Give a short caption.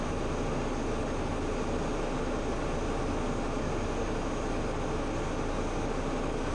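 A steady, even outdoor hiss.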